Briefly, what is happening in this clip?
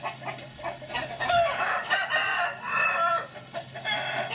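Roosters clucking and crowing, several short calls coming in groups.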